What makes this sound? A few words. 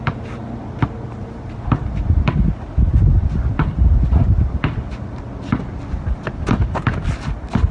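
basketball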